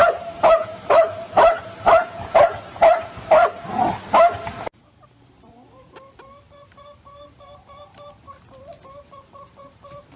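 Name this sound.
dog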